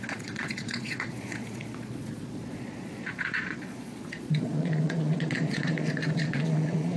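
Papillon eating kibble from a Nina Ottosson Dog Tornado puzzle feeder: faint scattered clicks and rattles of kibble and the plastic tiers as the dog noses them, with chewing. A steady low hum starts about halfway through.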